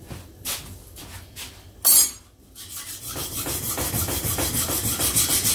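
A few light handling knocks and one sharp clack about one and a half seconds in, then a plane blade scraped back and forth in quick, even strokes, flat on its back on a coarse sharpening stone: the back being reground to take off rust marks and a wheel-honed finish.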